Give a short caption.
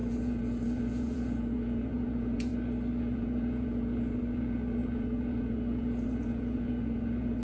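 Steady machine hum with a constant low tone that never changes, with faint scattered rustles on top.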